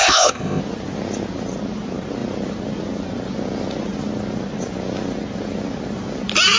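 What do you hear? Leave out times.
Domestic cats.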